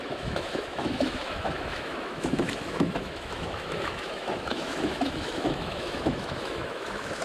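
Creek water rushing through riffles around a kayak, with the splash and swish of paddle strokes and wind rumbling on the microphone.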